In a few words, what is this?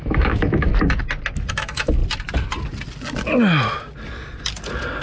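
fish splashing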